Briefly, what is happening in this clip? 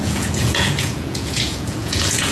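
Water running from a bathroom sink tap, with splashing and wet rubbing of hands as a face is washed with a lather.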